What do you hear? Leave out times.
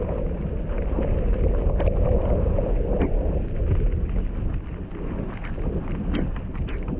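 Wind buffeting the action camera's microphone as a mountain bike rolls down a dry dirt trail, with a steady rumble from the tyres and frame and scattered sharp clicks and rattles as the bike goes over bumps.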